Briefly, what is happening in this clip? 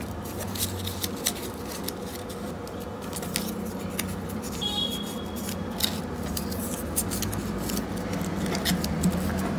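Scissors snipping through a small stack of folded paper in many short, separate cuts as it is trimmed round.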